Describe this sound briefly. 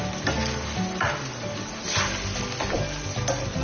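Squid simmering in oyster sauce in a frying pan, sizzling steadily.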